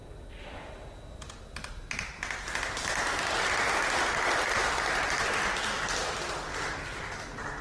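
Small audience applauding: a few scattered claps about a second in build into steady applause, which dies away near the end.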